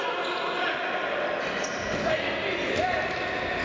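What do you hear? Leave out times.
Indoor handball play: the ball bouncing on the court floor, with many short squeaks and scattered thuds from play, and players' voices calling out, all echoing in a large sports hall.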